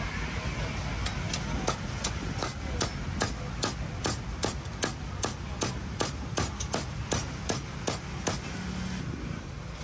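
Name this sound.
kitchen utensil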